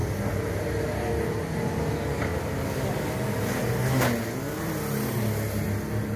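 Banger-racing vans' engines running hard and revving on the track, the pitch swooping as one passes close by about four seconds in, with a brief knock at the same moment.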